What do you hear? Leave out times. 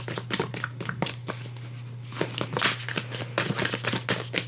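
A deck of oracle cards shuffled by hand: a run of irregular soft card snaps and slides.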